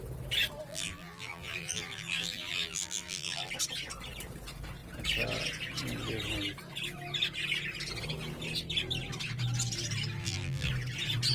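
A flock of budgerigars chattering, with many overlapping squawks and chirps throughout.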